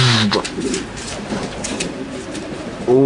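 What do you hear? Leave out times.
English Pouter pigeon cooing.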